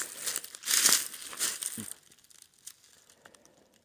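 Footsteps crunching through dry fallen leaves on a forest floor: several steps over about two seconds, then they stop, leaving only a few faint clicks.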